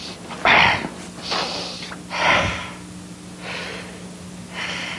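Comic snoring from a puppet character: a string of noisy snorts and breaths about once a second, the loudest about a second in, over a faint steady hum.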